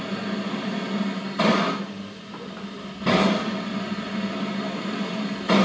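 Stationary LBSCR H2 Atlantic steam locomotive simmering with a steady low hum, broken by four short, sharp puffs about two seconds apart that each die away quickly.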